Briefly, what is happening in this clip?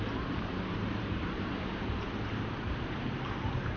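Ocean surf breaking along a sandy beach, a steady wash of noise, with wind rumbling on the microphone.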